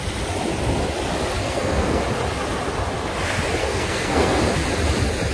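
Small sea waves breaking and washing up a sandy beach: a continuous rush of surf that swells about three seconds in as a wave comes ashore.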